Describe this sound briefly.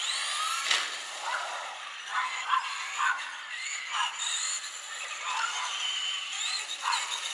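Electric Traxxas RC trucks driving on asphalt, their motors and gears whining up and down in pitch as they speed up and slow down, with scattered ticks and clicks.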